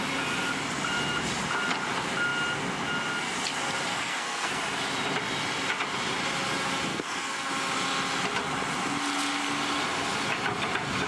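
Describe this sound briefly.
Diesel engines of heavy earthmoving machinery running steadily, a Kobelco SK200 excavator digging among them.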